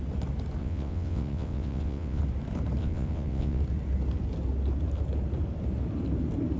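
City street ambience: a steady low rumble of road traffic, with scattered small clicks over it.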